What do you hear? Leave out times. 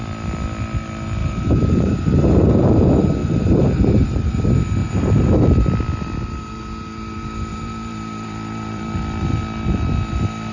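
Radio-controlled Vario Chinook scale model helicopter running its tandem rotors, a steady high whine with several even tones.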